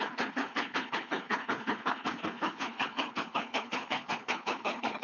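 Steam locomotive running at speed, its exhaust chuffing in a fast, even rhythm of about six beats a second.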